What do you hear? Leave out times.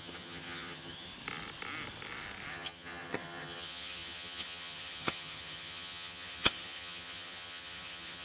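Open wood fire under a whole roasting pig: crackling with scattered sharp pops, and small birds chirping.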